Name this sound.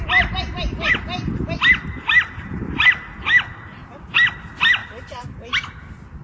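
dog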